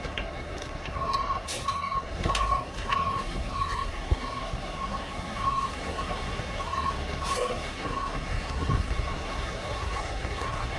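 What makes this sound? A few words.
dump truck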